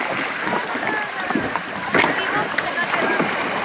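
Shallow sea water lapping and splashing around swimmers and plastic kayaks, with distant voices of people in the water. A brief louder splash comes a little past halfway.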